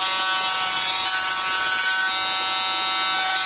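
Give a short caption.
Wood being worked.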